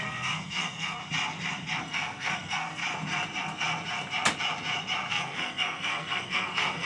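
Sound-decoder exhaust chuffs of a 00 gauge model steam locomotive running past, an even beat of about three chuffs a second. There is a single sharp click about halfway through.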